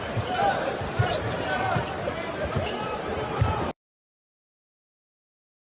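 Basketball game sound: steady crowd murmur in a large arena with a few short knocks of a basketball being dribbled on a hardwood court. The sound cuts off abruptly to silence about three and a half seconds in.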